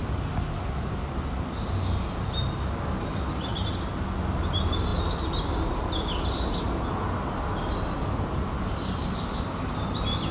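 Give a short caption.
Small birds chirping on and off in the background over a steady low rumble of room noise.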